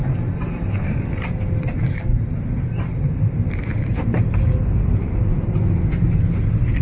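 Airliner cabin ambience: the steady low hum of the aircraft's cabin ventilation, with scattered light clicks and knocks.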